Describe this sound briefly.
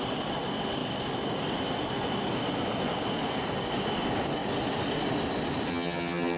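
Steel train wheels squealing on the rails over the rumble of a train running. A single high, steady squeal holds for most of the time.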